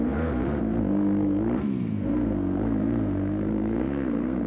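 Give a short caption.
Honda dirt bike engine revving under load.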